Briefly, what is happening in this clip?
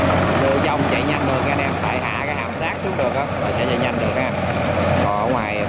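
Rice combine harvester running at working speed while cutting and threshing: a steady engine drone under a dense mechanical rattle.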